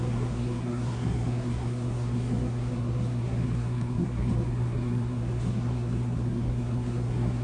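Steady low mechanical hum of indoor building background noise, unchanging, with a few faint steady overtones. The distant C-17 jet engines are not heard.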